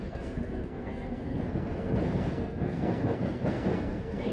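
Interior running noise of a Yokohama Municipal Subway 3000A-series train with Mitsubishi GTO-VVVF control, heard inside the car in a tunnel. The wheels rumble and click rhythmically over the rails, getting louder about two seconds in, and a steady motor whine comes in near the end.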